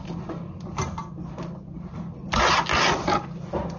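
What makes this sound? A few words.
knife chopping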